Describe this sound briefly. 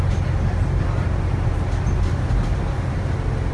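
Volvo B9TL double-decker bus's engine and drivetrain running as the bus drives, a steady low drone heard from inside the passenger cabin.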